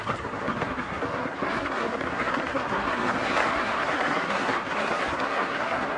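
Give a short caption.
Steady rushing noise of riding in a moving vehicle over desert sand.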